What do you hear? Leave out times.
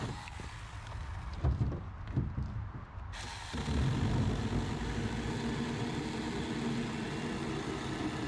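Saker cordless mini electric chainsaw running and cutting into a branch in two long runs.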